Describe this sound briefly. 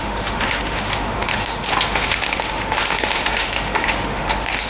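Close-up crunching and crackling from eating and wrapping: dry rice paper sheets and lettuce leaves are handled, and crispy bánh xèo crepe is chewed. The many quick crisp crackles run over a steady low hum.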